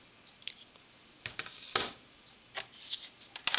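Stamping supplies being handled on a plastic scoring board: a series of light knocks, clicks and rustles as an ink pad is moved about. The loudest knock comes about one and a half seconds in.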